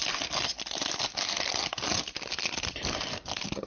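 Upper Deck Black Diamond hockey card pack's foil wrapper being torn open and crinkled by hand, an irregular crackling run of rips that tears the wrapper into pieces.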